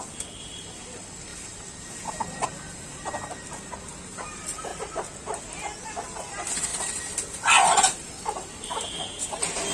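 Desi hens clucking softly and intermittently while pecking at rice on a concrete yard, with one louder, short burst about eight seconds in.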